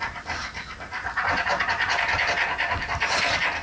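A coin scratching the coating off an instant lottery scratch-off ticket: faint, rapid back-and-forth strokes starting about a second in.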